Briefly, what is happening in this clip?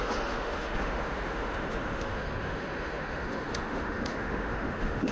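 Steady rushing ride noise from an e-bike rolling along a paved cycle path at about 20 km/h, tyre and wind noise blended with road traffic.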